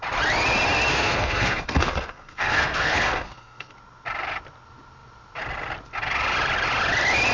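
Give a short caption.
Nerf TerraScout RC drone's electric motors whirring in repeated short bursts as it moves.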